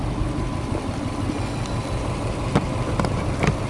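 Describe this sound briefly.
Subaru Impreza WRX STi's turbocharged flat-four boxer engine idling.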